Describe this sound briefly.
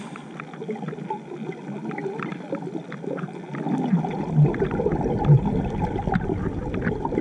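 Scuba diver breathing through a regulator, heard underwater.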